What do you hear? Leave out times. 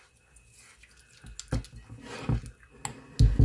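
Spatula stirring a thick mayonnaise-style dressing in a bowl.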